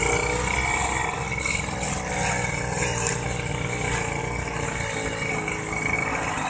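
Backpack brush cutter's small engine running after being stripped and rebuilt, its level rising and falling a little.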